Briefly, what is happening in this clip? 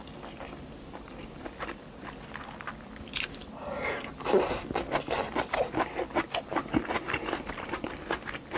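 Close-miked wet chewing and lip-smacking of a person eating stewed kimchi and rice.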